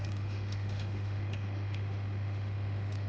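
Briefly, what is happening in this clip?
A person chewing a mouthful of spicy santol and raw-shrimp salad.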